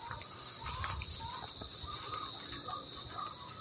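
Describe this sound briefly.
Steady, high-pitched insect chorus of field crickets, with faint low background noise.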